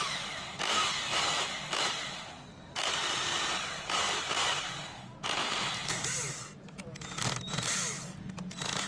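Knocks and rubbing of a plastic-bodied electric drill being handled and turned over on a wooden tabletop, about once a second. Near the end come short, denser clicks and whirrs as a cordless drill-driver works on the drill's housing screws.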